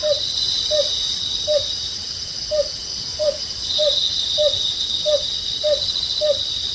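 Crickets and other night insects trilling steadily and high, one of the trills growing louder about halfway through. Under it a short low note repeats about one and a half times a second, the call of an Oriental fire-bellied toad.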